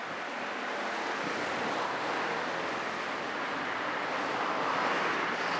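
Surf breaking and washing onto a sandy beach, mixed with wind on the microphone: a steady rushing that swells slightly toward the end.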